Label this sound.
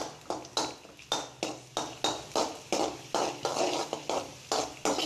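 ladle and pan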